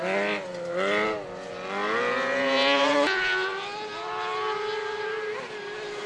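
Car-cross racing buggy engines revving hard on a dirt track, the pitch rising and falling with throttle and gear changes. The note climbs steadily, breaks off suddenly about three seconds in, and gives way to a steadier engine note from a more distant buggy.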